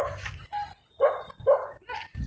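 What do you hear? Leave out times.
A dog barking repeatedly, in short separate barks.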